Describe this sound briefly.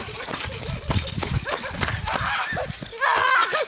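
Running footsteps on grass and rumbling handling noise from a phone carried at a run.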